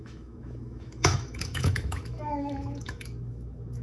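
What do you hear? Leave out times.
Kitchen handling of a can of tomatoes and a plastic bowl: a few sharp clicks and knocks.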